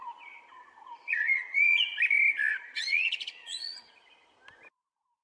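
Male common blackbird singing: a loud fluting, warbled phrase of sliding notes that ends in high twittering, stopping about a second before the end.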